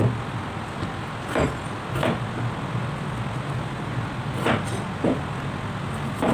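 Kitchen knife cutting through peeled raw potatoes and knocking on a wooden cutting board: about six sharp knocks at uneven intervals, the loudest about one and a half seconds in.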